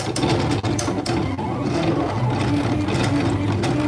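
Silhouette Cameo cutting plotter running a two-pass cut: its motors whir steadily as the blade carriage and rollers move the sheet, the pitch shifting as the moves change, with faint ticks.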